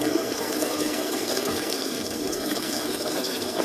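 Engine coolant running steadily out of the 3.6L V6 as the water pump is unbolted, draining into a drip pan.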